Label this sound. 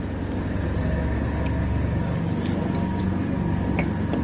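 car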